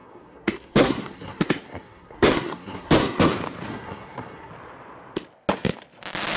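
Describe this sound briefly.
A homemade 25-shot firework cake firing: a long string of sharp bangs, many trailed by a drawn-out rush of noise.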